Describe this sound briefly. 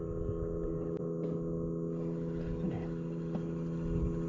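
A boat engine humming steadily at a constant pitch.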